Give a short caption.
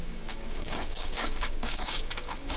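Brown paper packaging being torn open by hand: a series of short, irregular rips and crinkles.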